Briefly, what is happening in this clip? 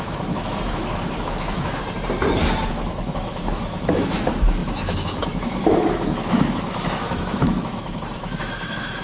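Dairy goats bleating several times, scattered calls over a steady low background hum.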